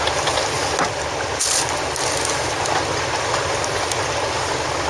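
Fishing tackle being handled: one sharp click about a second in, then a brief swish, over a steady background hiss.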